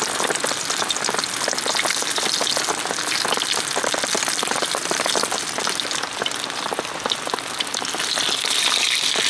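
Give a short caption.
Steady rain pattering, mixed with the sizzle of battered fritters deep-frying in a pan of hot oil.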